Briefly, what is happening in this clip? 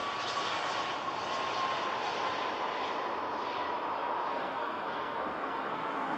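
Airplane engines growing louder as the aircraft comes close.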